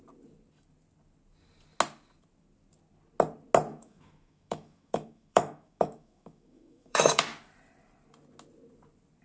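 Small hammer tapping a tiny metal part of a lighter's gas refill valve held in tweezers: about seven sharp metallic taps at uneven intervals, then a brief clatter about seven seconds in.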